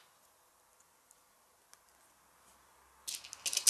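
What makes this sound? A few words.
toy building pieces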